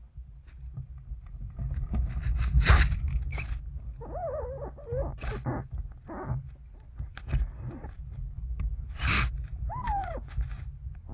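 RS Feva sailing dinghy underway: wind rumbling on the boat-mounted microphone, water splashing against the hull and sharp knocks from the boat's fittings, the loudest about 2.5 and 9.5 seconds in. A few short wavering vocal calls come through about halfway and near the end.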